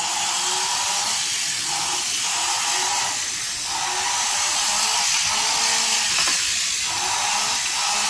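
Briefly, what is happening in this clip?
Small electric motor of a mini RC car whirring, its pitch rising and falling again and again with the throttle, over a steady hiss.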